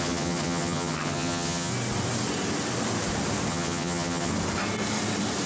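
Fillet steak sizzling loudly on a lava stone grill heated to 440°C, a steady hiss of fat and juices spitting on the hot stone.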